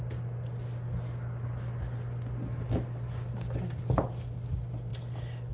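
A deck of tarot cards shuffled by hand: soft rustling of cards sliding over each other, with a few sharp taps of cards against the deck about three and a half to four and a half seconds in, over a steady low hum.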